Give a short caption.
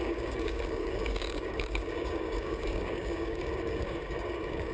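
Road bike ridden on asphalt, heard through a camera mounted on its handlebars: a steady rumble of tyre and road vibration with some wind noise.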